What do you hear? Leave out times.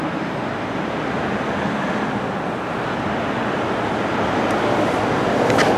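Road traffic noise.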